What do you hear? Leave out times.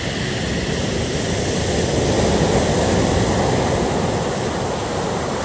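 Rough storm surf breaking and washing up the beach, with strong wind buffeting the microphone as a constant low rumble.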